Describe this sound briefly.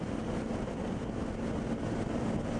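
Motorcycle engine running at a steady cruising speed, mixed with wind noise on the camera's microphone.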